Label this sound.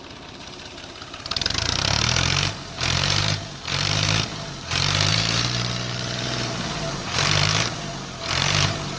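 tractor engine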